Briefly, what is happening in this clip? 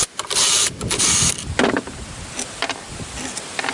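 Cordless drill run in a dozen or so short trigger bursts, backing the bolts out of a steel sawmill clamp lift bracket.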